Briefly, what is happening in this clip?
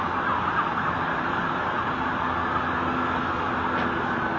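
Several emergency vehicle sirens wailing at once, their pitch rising and falling and overlapping, over a steady background noise.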